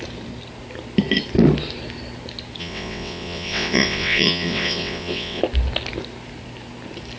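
A cat eating scraps of grilled sole off a hard, smooth surface: quiet, scattered mouth clicks and smacks of chewing and licking, with one louder knock a little under one and a half seconds in.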